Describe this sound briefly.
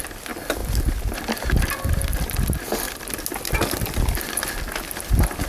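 Mountain bike riding fast down a dirt singletrack: tyres rumble unevenly over the bumpy trail, and the bike rattles and knocks with sharp clicks over roots and ruts.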